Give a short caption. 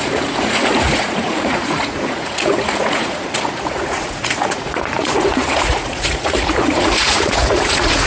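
A shallow, rocky river runs over stones while rubber boots slosh and splash through the water in wading steps.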